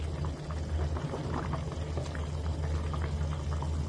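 A pot of urad dal dumplings in spiced gravy simmering, with small bubbles popping and crackling over a steady low hum. There is one light tap of a spatula at the very start.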